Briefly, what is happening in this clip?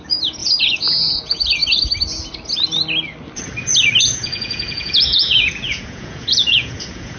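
Songbirds singing and calling: a busy stream of short, high chirps and whistled notes, several overlapping.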